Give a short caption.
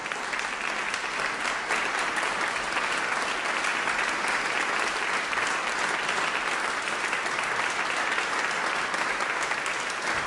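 Audience applauding in a concert hall.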